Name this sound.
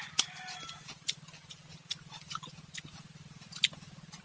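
rooster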